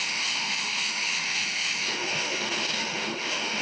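Hot-air rework station blowing a steady airy hiss onto a laptop's heatsink to heat it, with a faint low hum underneath.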